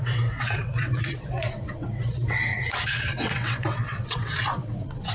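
A picture book being handled and its pages turned: an irregular run of short clicks, taps and paper rustles.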